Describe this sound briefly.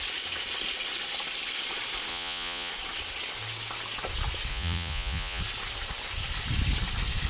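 Whole mojarras (tilapia) frying in oil in a pot over a wood fire.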